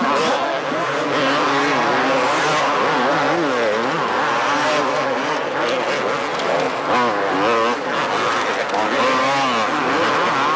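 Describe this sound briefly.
Several two-stroke supercross motorcycles racing, their engines revving up and down over and over as riders throttle on and off through the jumps and turns, with the engine notes overlapping.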